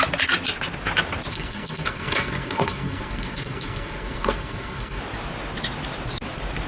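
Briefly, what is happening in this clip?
Small plastic and metal clicks and taps of an action-camera mini extension tripod and its mount adapter being handled and fitted together.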